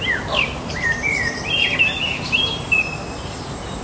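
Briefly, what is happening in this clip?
Songbirds singing.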